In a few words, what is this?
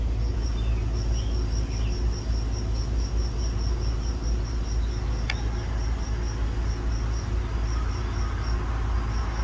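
cricket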